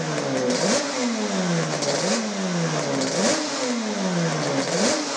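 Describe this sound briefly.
Two-stroke engine of a Yamaha YZR500 replica race bike being revved over and over.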